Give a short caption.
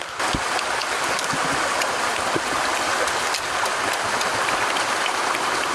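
Cooked crab shell cracking and crunching as it is chewed and pulled apart.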